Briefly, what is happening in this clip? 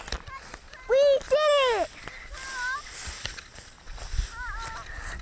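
Dry grass rustling and crackling against a model rocket's onboard camera as it is found and picked up, with two long shouted calls from people nearby. Later, handling rumble and wind on the camera's microphone as the rocket is carried by hand.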